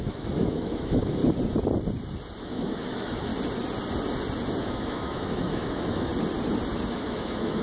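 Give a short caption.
Building thunderstorm: a low rumble of thunder and gusting wind that swells and fades in waves.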